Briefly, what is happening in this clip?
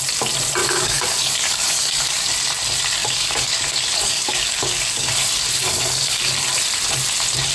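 Sliced onion sizzling in hot oil in a wok as it is stir-fried, with scattered clicks and scrapes of a slotted spatula against the pan.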